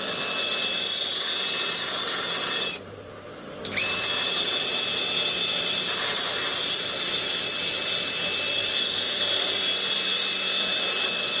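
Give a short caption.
A 3/8 steel bolt head spun in a cordless drill and ground round against a Craftmaster 200 mm bench grinder wheel: a steady high whine with grinding hiss. It runs in three long stretches.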